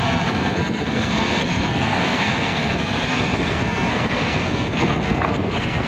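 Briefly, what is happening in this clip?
Steady wind noise on the microphone over a low rumble from a bulk cargo ship moving past close by.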